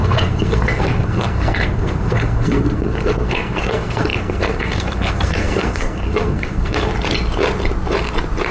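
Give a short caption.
Close-miked chewing of a mouthful of seaweed soup's seaweed.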